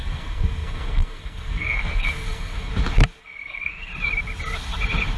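Motorboat running fast over chop: engine, hull and spray noise under heavy wind rush on the microphone. Two sharp knocks, one just after the start and one about halfway through, the second followed by a brief dip in the noise.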